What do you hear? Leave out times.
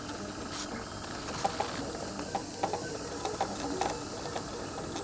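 CNC-driven airbrush spraying with a steady high hiss of compressed air.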